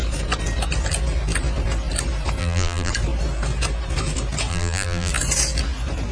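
Golden snub-nosed monkey chewing food close up: crisp, irregular clicks about one or two a second over a steady low rumble.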